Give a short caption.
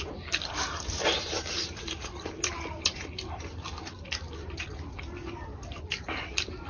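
Close-miked eating: biting and chewing meat off a curried chicken leg, with many short, sharp mouth clicks and smacks. A steady low hum lies underneath.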